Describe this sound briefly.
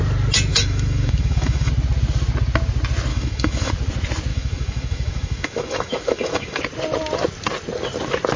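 Scattered clinks and knocks of utensils against a metal cooking pot.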